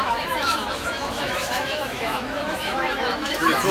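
Babble of many people talking at once in a crowded restaurant dining room, with a nearer voice saying "cool" at the very end.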